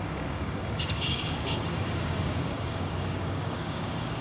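Steady outdoor road-traffic noise with a constant low engine rumble. About a second in there is a brief high-pitched sound lasting under a second.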